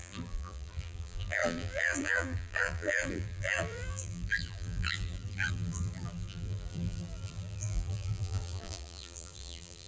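A flock of free-range chickens calling: a run of loud, harsh squawks from about one and a half to four seconds in, then softer clucks, with high thin chirps near the end.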